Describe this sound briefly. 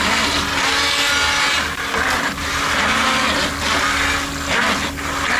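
Electric motors of two dual-motor RC racing boats running on the water, a steady whine that wavers in pitch as they turn.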